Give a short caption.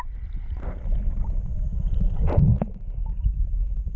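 Muffled low rumble and sloshing of lake water heard through a camera held underwater while a bass is released, with three louder swirls of water and scattered small clicks.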